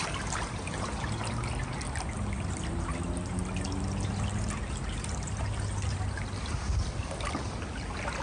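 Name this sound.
stream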